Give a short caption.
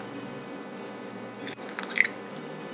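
Four eggs cracked open by hand over a glass mixing bowl, one after another: short crunches of eggshell, and the eggs drop with a soft squish into creamed shortening and sugar.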